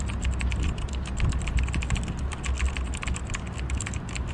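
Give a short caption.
Typing on a computer keyboard: rapid, continuous keystrokes with hardly a pause.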